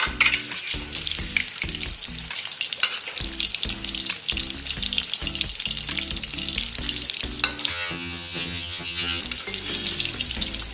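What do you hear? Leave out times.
Chicken pakoras deep-frying in hot oil in an aluminium kadhai, a steady sizzle with many fine crackles, mixed with scraping and stirring from a metal spatula turning the pieces.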